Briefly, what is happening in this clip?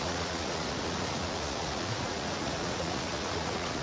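Fast mountain river rushing over boulders in whitewater: a steady, loud roar of water.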